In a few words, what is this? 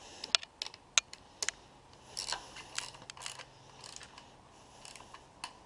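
ratchet wrench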